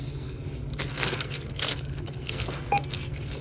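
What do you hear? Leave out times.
Plastic wrap of a four-roll toilet paper pack crinkling as it is handled and set down on a checkout counter. A few short clicks come later, over a steady low hum.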